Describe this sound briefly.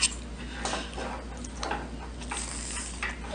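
Metal fork cutting into a baked pancake and clinking and scraping against the plate.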